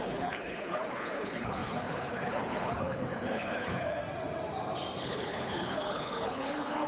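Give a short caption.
Live sound of an indoor basketball game: the ball bouncing on the hardwood court amid players' and spectators' shouting, echoing in a large gym hall.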